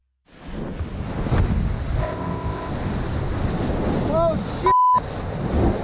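Surf surging and splashing over rocks at the water's edge, with wind buffeting the microphone. About four and a half seconds in, a brief voice is cut off by a short censor bleep.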